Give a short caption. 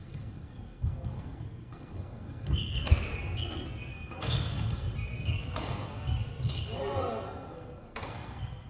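Badminton doubles rally on a wooden indoor court: several sharp racket strikes on the shuttlecock among footfalls and many short high-pitched shoe squeaks, echoing in a large hall.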